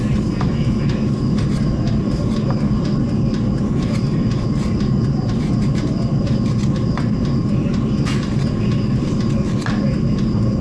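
A steady low hum from an unseen machine or room noise, with a few faint scraping clicks of a kitchen knife cutting the peel off a raw potato.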